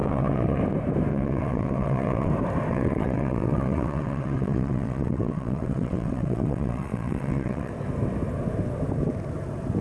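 Cessna Citation CJ2 business jet's twin turbofans fading as the jet climbs away after takeoff, a steady rushing sound that slowly grows fainter. Wind buffets the microphone throughout.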